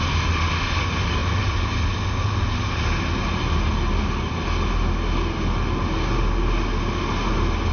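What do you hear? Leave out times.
Jet boat's engines running steadily under way, a low drone with the rush of water along the hull.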